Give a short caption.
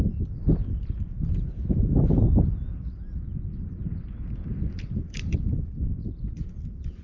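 Wind buffeting the microphone, with rustling and a few sharp clicks and snaps as a wire-mesh fence is worked free of its posts with a utility knife.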